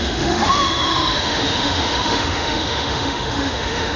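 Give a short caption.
Rlaarlo MK-07 1/7-scale RC crawler's brushed motor and gearbox whining as it drives over rough ground, the pitch rising and falling with the throttle.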